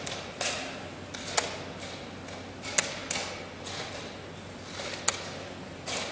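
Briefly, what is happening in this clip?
Wooden chess pieces set down on the board and the chess clock's buttons pressed in a fast blitz game.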